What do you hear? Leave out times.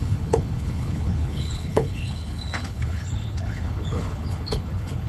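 Heavy fish-cutting knife chopping through a large fish into steaks on a wooden block, each stroke ending in a sharp knock on the wood, about six irregular chops. A steady low rumble runs underneath.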